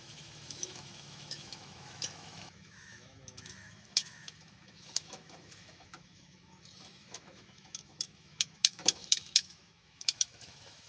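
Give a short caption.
Metal clinks and taps as drum brake shoes and their hardware are handled.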